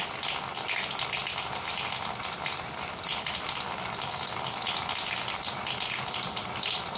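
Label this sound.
draining water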